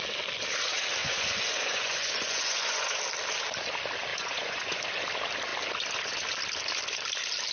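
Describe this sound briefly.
Hot oil sizzling loudly in an iron kadai over a wood fire as breaded snail patties deep-fry.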